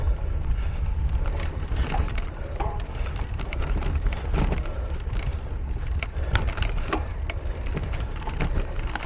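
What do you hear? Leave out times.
A cyclocross bike rattling and clicking as it is ridden over rough ground, with irregular light knocks and jingles over a steady low rumble.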